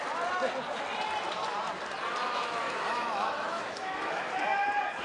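Raised men's voices shouting and calling out over crowd noise, with a few long held yells near the end.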